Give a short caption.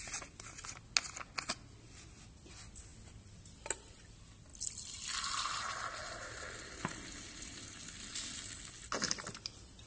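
Plastic cologne bottle handled with clicks and crinkles as its cap comes off.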